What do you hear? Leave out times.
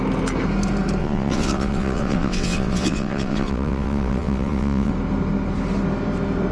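Ratchet tie-down strap being cranked tight to secure a car's wheel to a flatbed tow truck, its ratchet clicking in repeated runs of sharp clicks. Under it a truck engine runs steadily.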